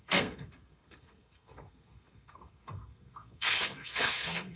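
A metal jet drive being shifted against a boat's intake while its bolt holes are lined up: a sharp knock about half a second in, a few light ticks, then a rough scraping near the end.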